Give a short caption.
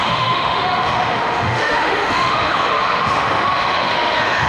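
A ball game on an indoor court: a ball bouncing on the floor again and again, with voices and shouts echoing around the hall.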